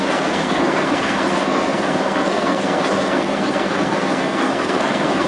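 Inside the saloon of a London Transport RF, an AEC Regal IV single-deck bus, on the move: the steady drone of its underfloor diesel engine and road noise, with light rattles from the body and fittings and a sharper rattle about three seconds in.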